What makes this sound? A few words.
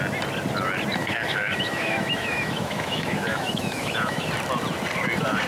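horse hooves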